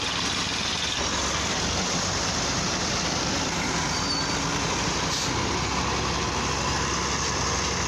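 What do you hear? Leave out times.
Massey Ferguson tractor's diesel engine running steadily.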